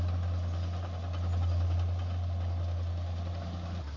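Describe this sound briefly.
Heavy diesel engine of earthmoving machinery running steadily.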